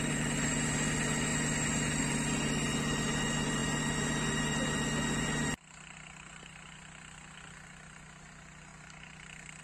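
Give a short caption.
A steady engine hum in two stretches, each starting and stopping abruptly.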